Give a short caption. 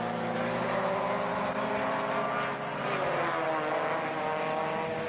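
Engines of several racing cars running hard around a circuit, their pitches overlapping.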